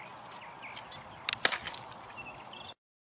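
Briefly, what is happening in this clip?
Pine wood cracking and snapping as it is broken apart by hand.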